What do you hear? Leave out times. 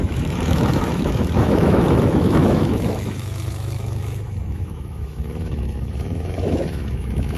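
VW Beetle baja bug's air-cooled flat-four engine revving as the car is driven hard, its pitch rising and falling with the throttle.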